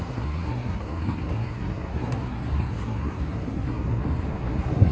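Steady low rumble of outdoor vehicle noise, with one dull thump about five seconds in.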